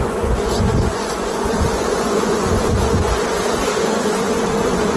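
Honeybees buzzing in a steady hum over an open honey super, the bees stirred up and being driven down off the frames by a bee-repellent fume board. A few faint knocks in the first second or so.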